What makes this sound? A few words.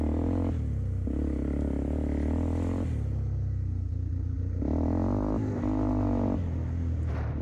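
engine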